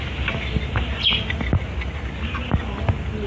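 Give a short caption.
Handling noise of a ribbed serpentine belt being fed around the engine pulleys by hand.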